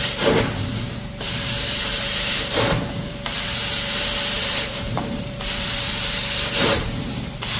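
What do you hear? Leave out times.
Carpet-cleaning extraction wand running on a rug.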